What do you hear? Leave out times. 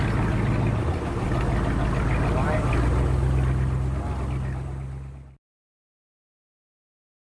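Motorboat engine running steadily as the boat cruises, a low hum with water and wind noise over it.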